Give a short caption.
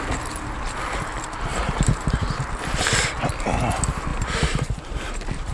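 Wheelchair being pushed along a rough concrete path.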